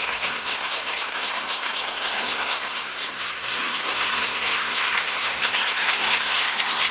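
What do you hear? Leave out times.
Vintage Lionel standard gauge tinplate steam-outline locomotive and freight cars running around the track: a steady mechanical whir with rapid, even clicking.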